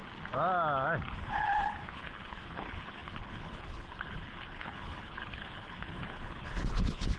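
Mountain bike rolling downhill on a gravel track: a steady rushing noise of tyres on gravel and wind. About half a second in there is a brief wavering call, and near the end a quick cluster of loud knocks as the bike jolts over the rough surface.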